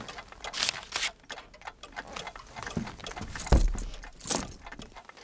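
Scuffling, rustling and light knocks as a large box is shoved and handled, with one heavy thump about three and a half seconds in.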